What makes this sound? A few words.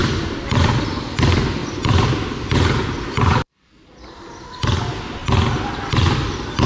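basketball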